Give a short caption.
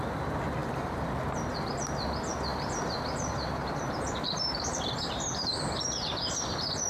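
Mallard ducks calling.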